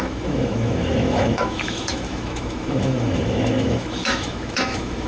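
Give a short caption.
A plastic spoon stirring a pot of whole red snapper simmering in coconut milk in a stainless steel pot, with about five sharp knocks of the spoon against the pot.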